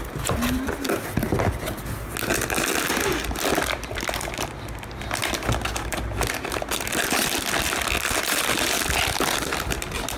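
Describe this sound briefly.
Cardboard box flaps and plastic-wrapped rolls being handled, crinkling and rustling with scattered clicks.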